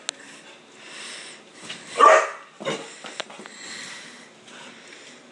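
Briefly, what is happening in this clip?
Dog barking at a fly it is trying to catch.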